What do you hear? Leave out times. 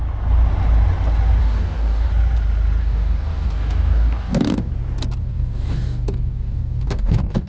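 An old Volvo estate car driving: its engine and road noise make a steady low rumble.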